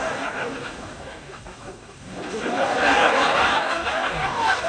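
Laughter from several people, starting about two and a half seconds in and carrying on, over low room noise.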